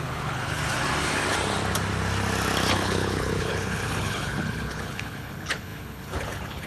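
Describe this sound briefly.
Motorbike engines running steadily.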